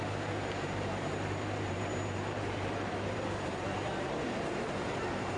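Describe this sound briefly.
Airport apron bus running, its engine a low rumble heard from inside the passenger cabin.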